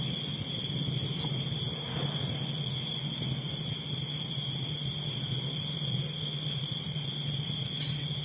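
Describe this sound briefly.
Steady night chorus of insects, several high tones held without a break, over a low steady hum, with a few faint clicks.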